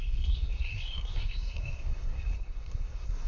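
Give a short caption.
Birds calling in two bursts of chirps and whistles, each opening with a rising swoop, over a loud, steady low rumble of outdoor noise.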